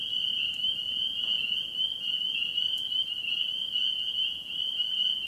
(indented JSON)
{
  "title": "Jet Flies Over Kejimkujik National Park Nova Scotia",
  "latitude": "44.41",
  "longitude": "-65.25",
  "altitude": "100",
  "timezone": "Europe/Berlin"
}